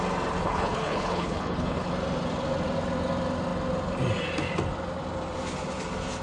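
Steady hum of an idling vehicle engine, with a few faint clicks about two-thirds of the way through.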